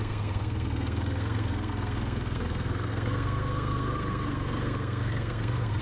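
Motorcycle engine running at low, steady revs while the bike is ridden slowly over a loose, rocky trail.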